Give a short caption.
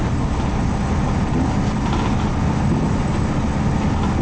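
Interior running sound of a 1995 Nissan Diesel RM route bus: its FE6 six-cylinder diesel engine drones steadily under the floor, with road and body rattle from the cabin.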